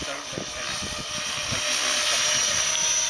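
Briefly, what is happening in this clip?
Align T-Rex 550 electric RC helicopter in flight: a high motor-and-gear whine over the steady chop of the rotor blades. Its pitch and loudness sweep up and down as it manoeuvres.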